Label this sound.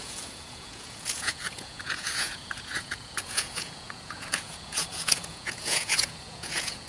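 trowel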